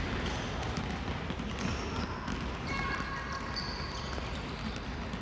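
Many basketballs being dribbled at once by children on a gym floor: a dense, irregular patter of overlapping bounces at a steady level.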